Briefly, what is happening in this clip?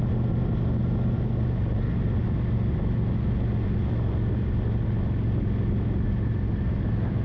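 Honda Shadow Spirit VT750's V-twin engine running under way.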